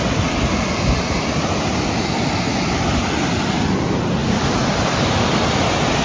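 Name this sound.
waterfall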